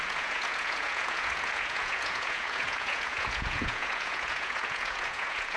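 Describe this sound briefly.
Theatre audience applauding.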